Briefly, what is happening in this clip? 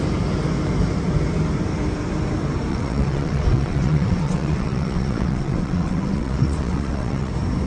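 Steady low rumble of city background noise, with a vehicle-like drone and no distinct events.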